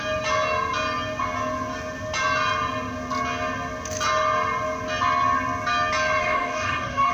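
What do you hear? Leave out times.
Church bells ringing without pause, many strikes in quick irregular succession with their tones ringing on over one another.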